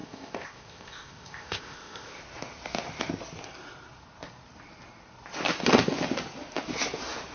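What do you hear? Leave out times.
Beagle puppies playing and scuffling on carpet: scattered light knocks and scrabbling.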